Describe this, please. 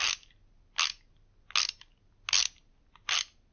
Ratchet Wrench Avg Speed Multiple
A socket wrench ratcheted at an average speed. 2 more variations of this sound can be found in the same pack "Tools". Those are at a slower and faster speed.
changing, repair, wrenching, cranking, ratcheting, mechanic, tire, worker, mechanical, ratchet, tool, spanner, tools, wrench, socket, metal, working, crank